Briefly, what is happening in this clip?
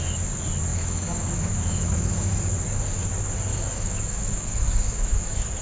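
Steady high-pitched insect chorus, likely crickets, droning without a break.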